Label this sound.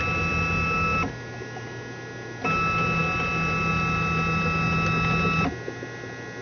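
stepper motor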